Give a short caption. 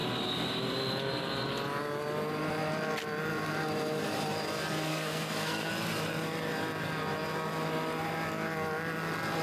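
A Formula Student race car's engine driven around a skidpad course.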